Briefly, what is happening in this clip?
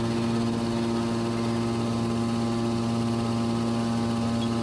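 Hydraulic power unit of a scrap metal baler running: the electric motor and hydraulic pump give a steady hum with a fixed tone.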